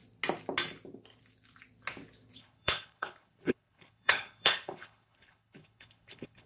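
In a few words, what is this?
spoon and bowl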